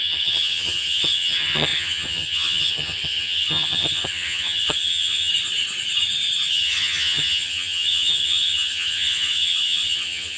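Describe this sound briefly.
Chorus of insects in roadside hill forest.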